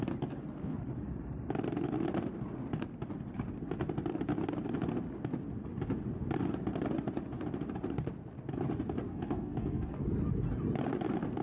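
Fireworks display: a dense, continuous run of bangs and crackling, with louder clusters of reports about two, six and a half, and eleven seconds in.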